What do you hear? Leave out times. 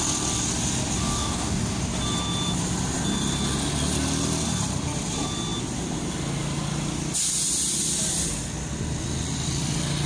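Ready-mix concrete mixer truck's diesel engine running as the truck reverses up to a concrete pump.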